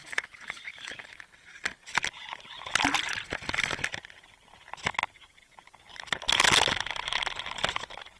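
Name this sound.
splashing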